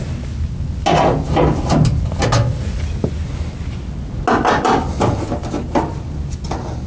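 1/4-inch nut driver clicking and scraping against a hex-head screw in a washer's sheet-metal front panel as it is fitted on and turned. The clicks come in two short clusters, about a second in and again after about four and a half seconds.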